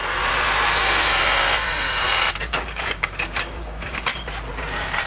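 Mini excavator at work, its diesel engine running steadily. A loud hiss for about the first two seconds gives way to a run of knocks and clatters as the bucket digs into soil and roots.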